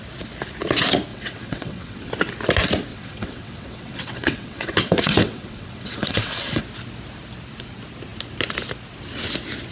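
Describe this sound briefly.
Cardboard notebook covers and pages being turned on a plastic spiral binding.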